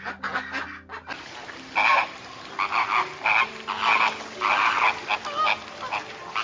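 A chicken clucking, then after a cut about a second in, a different animal gives a series of short calls, roughly two or three a second.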